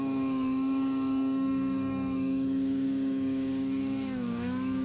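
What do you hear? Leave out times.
Snowmobile engine running under changing throttle.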